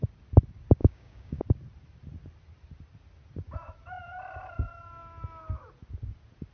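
Scattered sharp taps and knocks, loudest in the first two seconds, then a rooster crowing once about three and a half seconds in: one long held note lasting about two seconds that falls slightly at the end.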